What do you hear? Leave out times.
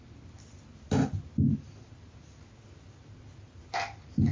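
Short knocks from plastic paint squeeze bottles being handled on the work table.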